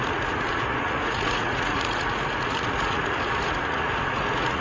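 Steady engine and tyre noise of a car driving at highway speed, heard from inside the cabin through a dashcam's microphone.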